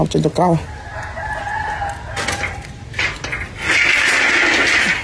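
A rooster crowing: one drawn-out call of about a second and a half, after two short voice sounds. A loud rushing noise follows near the end.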